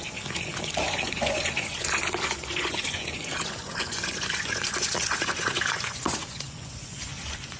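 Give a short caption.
Water trickling and running.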